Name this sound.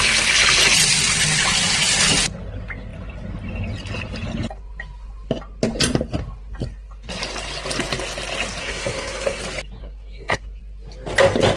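kitchen sink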